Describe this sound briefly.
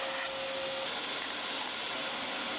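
Irregular handling knocks and rustles.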